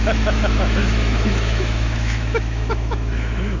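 Small utility vehicle's engine running as it pulls away past the camera, its hum fading out about one and a half seconds in, over a steady low rumble.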